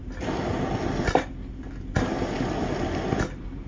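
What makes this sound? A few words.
stove pump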